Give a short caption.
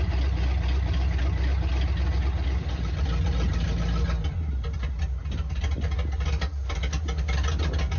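1950 Ford F6 truck's flathead V8 running steadily at idle.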